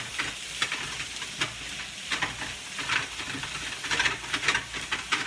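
Shredded chicken sizzling as it browns in a frying pan, with a spatula stirring and scraping it around the pan in short, irregular strokes.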